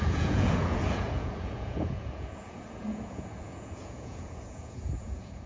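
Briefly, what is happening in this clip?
Diesel freight locomotive passing close by and drawing away.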